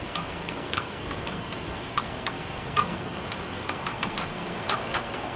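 Plastic spoon stirring inside a plastic bottle, clicking faintly and irregularly against its sides a few times a second as corn syrup is mixed into dish-soap bubble solution.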